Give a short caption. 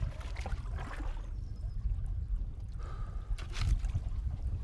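Kayak paddle strokes splashing in river water, with water dripping off the blades, over a steady low rumble of wind on the microphone.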